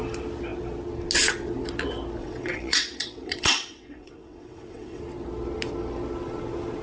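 Ring-pull on a can of Taiwan Beer honey beer being worked open by fingers: a few small clicks and a short scrape, then two sharp snaps about two and a half and three and a half seconds in, the second with a brief hiss as the seal breaks. A steady low hum runs underneath.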